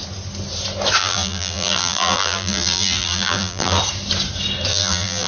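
Corn-flour dough kneaded by hand in a stainless steel bowl: faint rubbing with scattered light clinks and knocks against the steel, the clearest about two and four seconds in.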